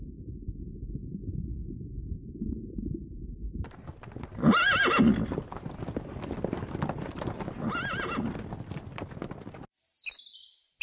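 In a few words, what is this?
horse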